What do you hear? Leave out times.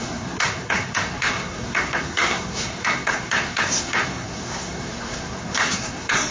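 Chalk writing on a blackboard: quick runs of sharp clicks and taps as each word and symbol is written, in bursts separated by short pauses.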